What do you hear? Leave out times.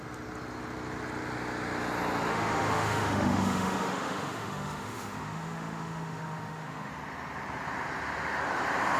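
Road traffic.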